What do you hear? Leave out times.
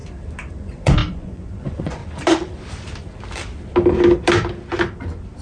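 Water poured from a kettle into a glass pitcher over tea bags, its pitch rising as the pitcher fills, amid running water. Several sharp clacks and knocks of glass and kitchenware are heard.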